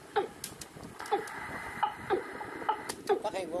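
A recorded bird call played back from a cassette tape: a short call falling in pitch, repeated about once a second over tape hiss, with a quick warbling run near the end.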